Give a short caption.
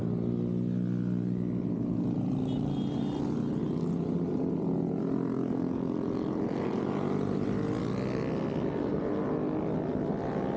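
A continuous stream of motorcycles riding past, many engines overlapping, their pitches sliding up and down as bikes come and go.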